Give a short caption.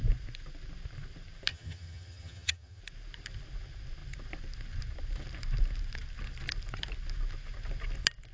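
Vehicle driving slowly along a rough, muddy dirt track, heard from a camera on the hood.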